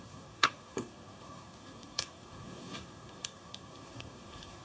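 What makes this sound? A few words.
pen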